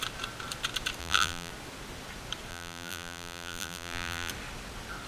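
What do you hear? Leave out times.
Moyu magnetic Skewb being turned fast in a timed speedsolve.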